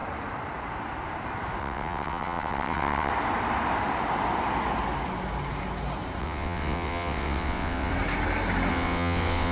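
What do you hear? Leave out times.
Road traffic passing.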